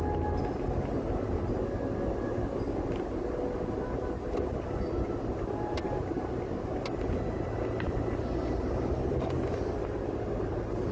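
Steady road and engine noise of a moving car heard from inside the cabin, with a few faint clicks now and then.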